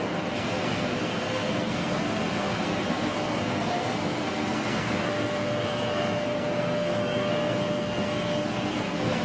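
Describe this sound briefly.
Plastic film squeezing dryer line running steadily: a loud, even machine drone with a steady high whine running through it.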